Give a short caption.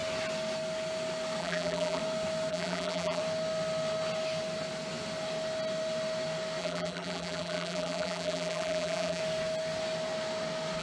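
Vacuum cleaner running with a steady whine as its crevice nozzle is worked along a van's dirty chassis rail, sucking up caked road dirt.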